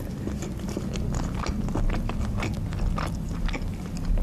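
A person chewing a mouthful of KFC Twister wrap with lips closed, close to the microphone: a run of irregular soft mouth clicks and crunches.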